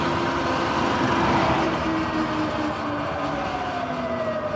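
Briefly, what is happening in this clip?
Sur-Ron electric dirt bike riding along: the electric motor and drivetrain whine, rising and falling in pitch with speed, over wind and tyre noise.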